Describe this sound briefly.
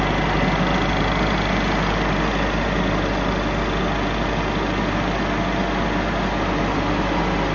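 Hempel PD 90 automatic round-stick sanding machine running, a steady mechanical hum and whir from its spindle drive and sanding brushes.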